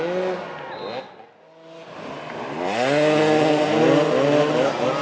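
Motoball motorcycles' engines revving and accelerating, several bikes at once. Their pitch rises in repeated sweeps as they pull away and shift up, with a short drop in level about one and a half seconds in.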